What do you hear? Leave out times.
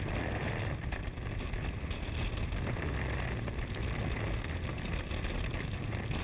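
Freefall wind rushing over a helmet-mounted camera's microphone during a skydive.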